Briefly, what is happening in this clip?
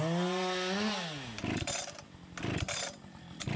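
Chainsaw running at idle and revved up in short bursts, four in two pairs, as it cuts into a pile of spruce branches.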